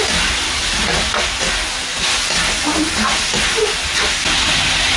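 Pork ribs sizzling in oil in a stainless steel wok while a metal slotted turner stirs them. The turner scrapes and clinks against the pan about once a second.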